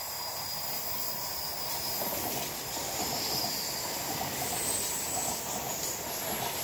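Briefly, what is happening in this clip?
Electric commuter train passing close by, the wheels on the rails building in loudness as it goes past, with thin high-pitched squeals from the wheels now and then.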